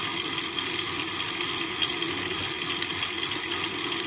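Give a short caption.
Steady riding noise picked up by a bike-mounted camera: road-bike tyres rolling on asphalt with wind.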